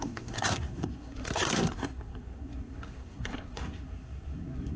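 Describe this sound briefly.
Plastic moisture-barrier foil being peeled off a car door's inner panel: intermittent crinkling and rustling.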